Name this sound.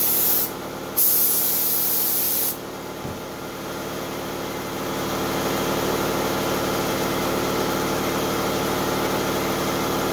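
airbrush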